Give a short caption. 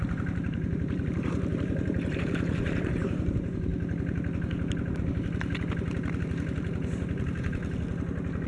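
Small engine running steadily at a constant speed: the pump engine draining the fish pond.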